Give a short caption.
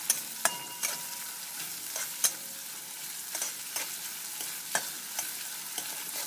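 Ginger, green chili and garlic paste sizzling in hot oil in a steel wok as a metal spatula stirs it, with sharp clicks and scrapes of the spatula against the pan now and then over the steady sizzle.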